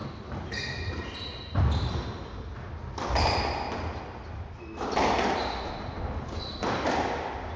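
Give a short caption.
Squash rally in a large hall.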